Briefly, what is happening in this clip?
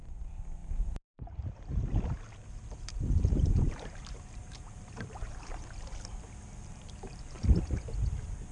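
Fishing kayak moving over calm water: a low rumble of water and hull with scattered knocks and thumps of gear.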